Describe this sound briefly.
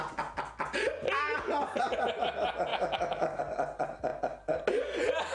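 Two men laughing hard and continuously, helpless fits of laughter from both at once.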